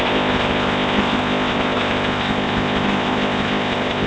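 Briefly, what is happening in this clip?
Axi brushless electric motor and APC 10x5 propeller of an RC aerobatic plane, heard from a camera on the plane: a loud rushing sound carrying one steady tone.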